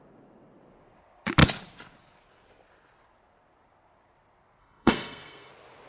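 Homemade spherical firework shells going off: a sharp doubled bang about one and a half seconds in, then another sharp bang about five seconds in that trails off over a second.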